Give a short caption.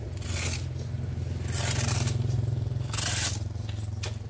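Metal hoe blade scraping and dragging loose red soil on hard ground toward a metal basin.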